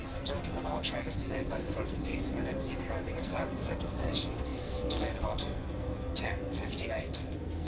hagen, replacement train - announcement: approaching hagen
07.01.2009 22:53 train approaching Hagen, announcement and noise in the cabin.
Deutschland, January 2009